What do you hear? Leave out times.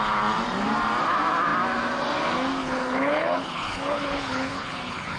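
BMW E36 Touring drift car's 3.2-litre M3 straight-six revving hard, its pitch rising and falling again and again as it slides, with tyres skidding on the wet tarmac.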